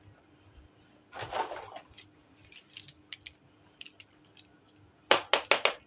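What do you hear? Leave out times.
Small plastic toy kitchen pieces handled by hand.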